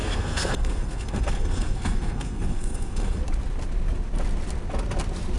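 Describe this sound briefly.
Freight train rolling along, heard from on board: a steady low rumble with irregular clacks of the steel wheels on the rails.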